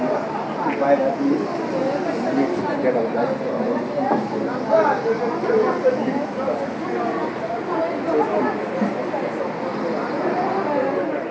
Mai Mai traditional healing market, at the braai stalls
A Winter day soundscape at the braai (bbq) stalls, next to the market of traditional healers (witch doctors): cooking fires, discussions over lunch, etc
South Africa, 5 July 2011, ~13:00